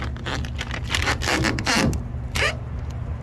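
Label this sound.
plastic film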